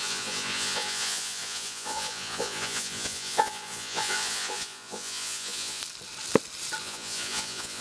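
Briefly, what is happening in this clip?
Mushrooms and vegetables frying in a creamy sauce in a metal frying pan over a campfire, sizzling steadily while a wooden spatula stirs and scrapes through the pan, with scattered sharp clicks throughout.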